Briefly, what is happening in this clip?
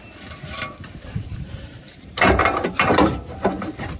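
Front CV axle of a 2007 GMC Sierra being worked loose and pulled out.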